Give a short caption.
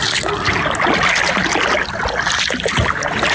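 Kayak paddles dipping and splashing with each stroke, a repeated rhythm over water rushing along the hull.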